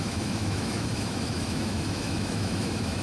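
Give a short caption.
Steady low rumble inside the cabin of an Airbus A380 on approach to landing: its four jet engines and the rushing air blend into one even drone.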